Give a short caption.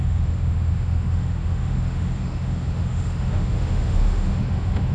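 Loaded tri-drive diesel logging trucks and road traffic: a steady low engine rumble.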